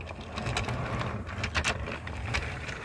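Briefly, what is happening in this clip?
Plarail toy train rolling along blue plastic track.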